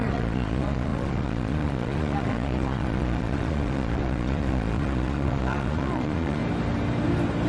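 Steady low machine hum with an unchanging drone, plus a few faint voices in the background.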